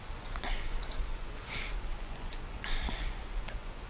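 Several faint computer mouse clicks, with a few soft short rustling noises between them.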